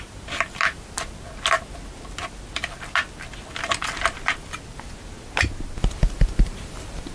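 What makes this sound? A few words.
rubber stamps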